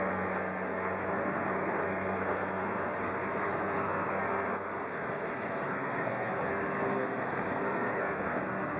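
Car engine running steadily with road noise while driving.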